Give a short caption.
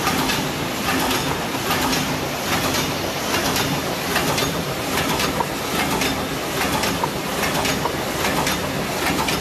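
Paper cup forming machine with a hot-air sealing unit running at production speed.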